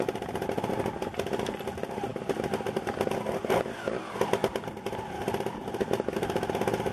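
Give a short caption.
Gas Gas two-stroke trials motorcycle engine running at a low, uneven idle with small throttle blips.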